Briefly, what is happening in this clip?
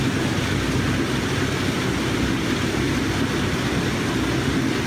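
Steady, unbroken running noise of a rotating drum nut roaster, with roasted peanuts pouring out of the turning drum into a plastic sack.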